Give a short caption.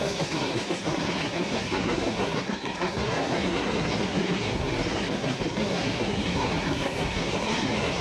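Passenger train wheels clattering over the rail joints.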